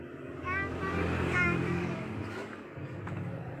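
A motor vehicle passing on the street, its low engine sound swelling about a second in and then fading, with a brief voice over it and a single click near the end.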